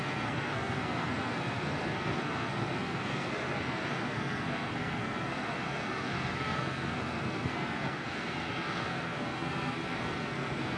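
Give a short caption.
ATR 72-600 turboprop engine running at ground idle with its propeller turning, a steady drone with a faint high whine, during pushback.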